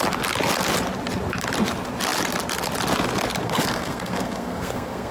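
Thin clear plastic bag crinkling as it is handled and fries are pulled out of it, in irregular bursts of crackle that die away about four and a half seconds in.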